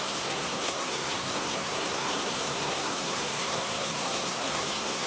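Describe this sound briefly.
A steady rain-like hiss that stays even and unchanging throughout, with no speech over it.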